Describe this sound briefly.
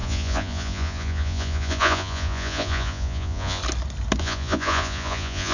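Hands crumbling chunks of dry red dirt into a basin of muddy water: soft crackling and crumbling mixed with sloshing and splashing.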